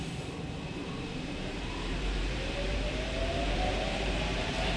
MetroM2 inside from_Riponne_to_CHUV
SCHOEPS MSTC 64 U, Sonosax préamp Edirol R09
by Jean-Philippe Zwahlen